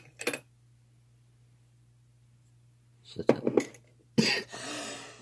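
Small metal padlock parts clicking and clinking as they are handled on a workbench. There are two light clicks near the start, a cluster of clicks a little past the middle, then a longer clatter that fades.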